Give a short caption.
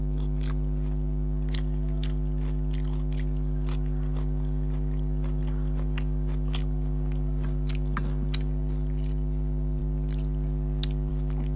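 Close-miked chewing and mouth sounds of a person eating rice and fish curry by hand, with many small wet clicks.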